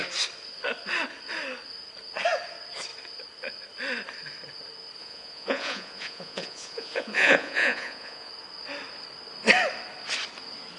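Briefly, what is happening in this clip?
Crickets chirping steadily throughout.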